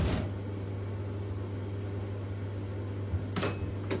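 Handling noises while unpacking an air fryer and pulling off its protective packaging: a sharp knock just after the start, then two short scrapes or rustles near the end, over a steady low hum.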